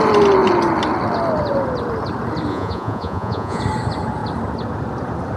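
Sur-Ron X electric dirt bike's motor whine falling in pitch as the bike slows to a stop, leaving a low road hum. Over it, a run of faint high chirps, about two a second.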